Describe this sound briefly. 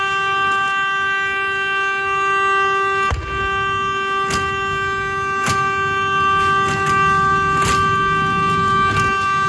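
Chevy Sonic's car horn, stuck on in the burning car, sounding one steady unbroken note, with a couple of sharp pops from the fire.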